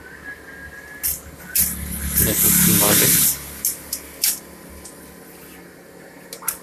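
A Canon imageRUNNER photocopier's pulled-out fuser and paper-transport unit being pushed back in. A scraping rush lasts about a second as it slides home on its rails, with sharp plastic clicks and knocks around it; the loudest click is about four and a half seconds in, as it latches. A few light ticks follow near the end.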